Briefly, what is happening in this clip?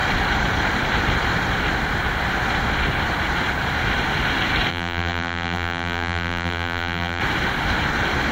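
Wind rushing over a helmet-mounted camera on a moving motorcycle, with the bike's engine and road noise underneath.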